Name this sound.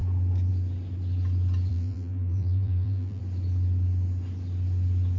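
machine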